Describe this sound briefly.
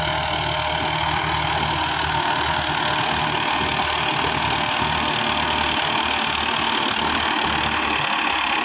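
Mahindra 555 Power Plus tractor's diesel engine running steadily under load while its PTO-driven rotavator churns the soil.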